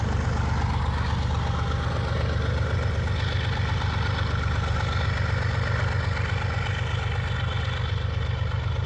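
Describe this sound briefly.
Diesel freight locomotives running with a steady, deep engine rumble.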